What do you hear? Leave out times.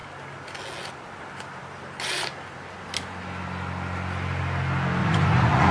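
A cordless drill-driver spins in short bursts on the outlet's screws.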